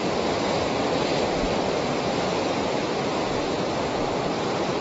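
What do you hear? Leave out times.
Ocean surf breaking on rocks below a sea cliff, heard from above as a steady, even wash without separate crashes, with some wind.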